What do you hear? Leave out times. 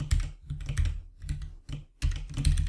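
Typing on a computer keyboard.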